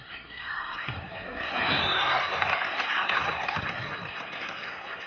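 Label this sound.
basketball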